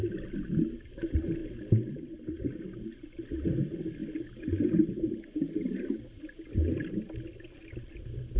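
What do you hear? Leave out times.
Muffled water sound picked up by a camera held underwater: water sloshing and churning around the camera, with irregular short swishes as a snorkeler swims and kicks.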